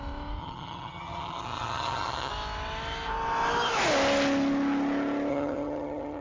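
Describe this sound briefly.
A car engine accelerating.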